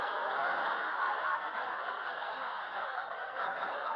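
Studio audience laughing steadily, heard through a narrow-band 1949 radio broadcast recording.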